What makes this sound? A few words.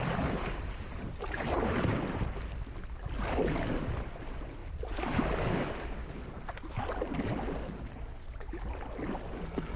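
kayak paddle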